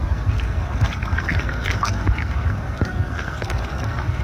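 Shallow seawater lapping and sloshing, with a low rumble of wind on the microphone and a few scattered small clicks.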